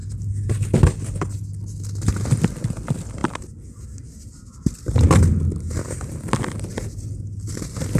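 Lumps of pure cement being dipped in water and crumbled by hand, crunching and crackling as pieces break off and patter into dry cement powder. Two louder impacts stand out, one about a second in and one about five seconds in.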